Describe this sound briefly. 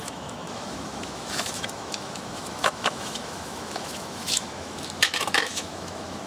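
Steel lug wrench with a pipe extension clinking against the wheel's lug nuts as they are worked loose and turned off: a long run of sharp metallic clicks and clinks.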